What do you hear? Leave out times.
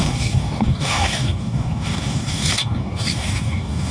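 Wind buffeting the microphone, a steady low rumble, with a few sharp ticks and a brief squeak in between.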